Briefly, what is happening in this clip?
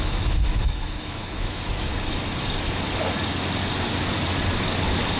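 Road traffic outdoors.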